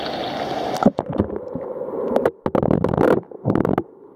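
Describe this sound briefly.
Muffled water sloshing and rushing heard through a waterproof camera's microphone held under water in a tide pool.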